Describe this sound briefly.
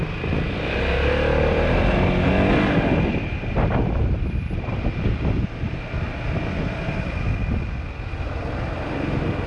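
Motorcycle engine running while riding, with wind rushing over the microphone; several times the engine note climbs in pitch as the bike accelerates.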